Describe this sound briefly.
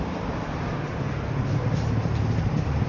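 Street traffic.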